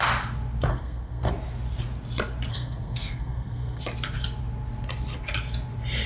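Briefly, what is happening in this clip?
A tarot deck being cut into piles by hand.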